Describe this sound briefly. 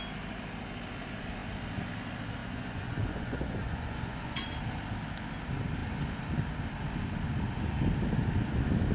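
JCB 150X HD tracked excavator's 81 kW JCB EcoMAX diesel engine running steadily with hydraulic working noise as it digs and swings soil into a trailer.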